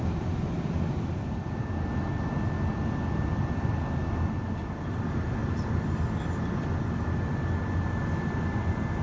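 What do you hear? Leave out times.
Steady in-flight cabin noise aboard a Boeing 777-200ER at cruise: a constant low rumble of airflow and engines. A faint thin tone runs through it, and there are a few light clicks.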